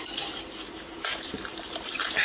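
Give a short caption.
Gloved hands handling resin-craft tools and a silicone mixing cup on a worktable: scattered small clicks and taps.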